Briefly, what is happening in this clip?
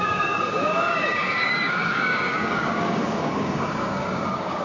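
Riders on the Expedition Everest roller coaster screaming.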